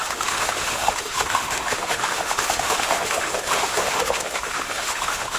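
Water splashing and sloshing as a plastic toy turtle is swished and rubbed by hand in shallow water to wash off caked mud, a busy run of small splashes that stops shortly before the end.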